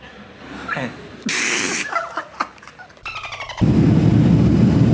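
Steady low rumble of an airliner cabin, engine and air noise heard from a passenger seat, cutting in abruptly about four seconds in. Before it, a quiet room with a few faint voices and a short hiss.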